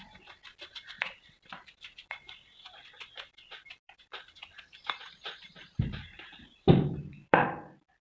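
Small metal blade scraping rust and caked dirt off a corroded metal machine part: a quick run of short scratches and clicks, then three louder thuds about two-thirds of the way in.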